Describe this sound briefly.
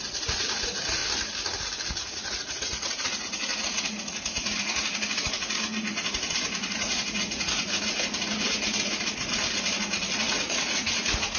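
Two MIG welding torches on a double-head automatic seam welder crackling and spitting steadily as they lay circular welds around a steering shaft.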